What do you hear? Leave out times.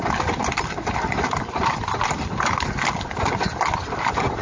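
Clip-clop of the hooves of a pair of horses drawing a carriage along a dirt track, a steady run of hoof strikes over the rolling noise of the carriage.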